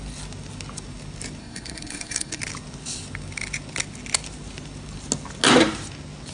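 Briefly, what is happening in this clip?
Scissors snipping through folded satin ribbon, cutting it into triangles: scattered small snips and clicks.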